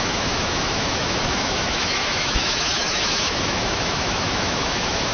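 Loud, steady television static: the hiss of an untuned TV screen's 'snow', harsher and brighter for a second or so midway, then cut off abruptly.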